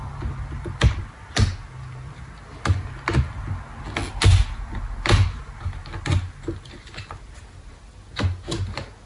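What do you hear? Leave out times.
Irregular light clicks and taps of a small screwdriver and fingers on the plastic and metal parts of an open laptop.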